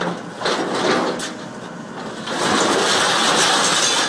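Hydraulic scrap shear working a pile of scrap steel. A sharp metal clank at the start is followed by a few lighter knocks. From about two and a half seconds in comes a loud, continuous crunching and scraping of metal as the jaws bite and drag through the scrap.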